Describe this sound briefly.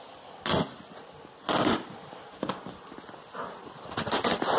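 Puppy growling in short bursts while it worries a shredded stuffed toy.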